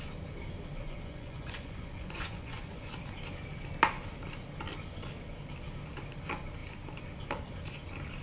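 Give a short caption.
Metal spoon stirring flour and water into a batter in a plastic bowl, with scattered light clicks and knocks of the spoon against the bowl.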